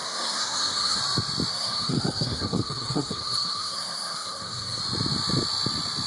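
Blade SR120 micro RC helicopter's electric motor and rotor giving a steady high whine that wavers slightly in pitch as it flies. Wind gusts buffet the microphone with an uneven low rumble.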